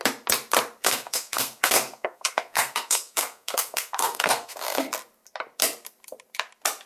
Sound effects > Objects / House appliances
Drink, Bottle, Plastic, Click, Close
Recorded with a Tascam DR-05X. Thank you!
Bottle, Clicks, Plastic